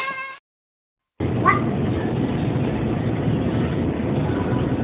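A small child's high, wavering whine or cry that stops abruptly under half a second in. After a short gap of dead silence comes a steady low hum and hiss of store background noise, with one brief high chirp soon after.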